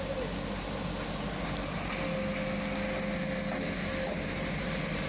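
Truck-mounted crane on a flatbed truck running, its engine and hydraulics giving a steady hum that rises into a steady whine about two seconds in as the hoist takes up a concrete mixer. A few light metal knocks from the hook and chain.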